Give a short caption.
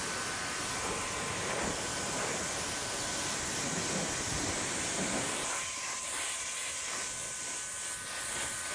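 Pressure washer spraying a high-pressure water jet onto a tractor's tyres, wheel rims and metal frame: a steady hiss with spatter, over a steady whine.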